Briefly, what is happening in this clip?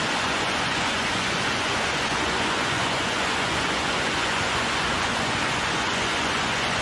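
Water cascading over a waterfall of stepped rock ledges: a steady, unbroken rushing hiss.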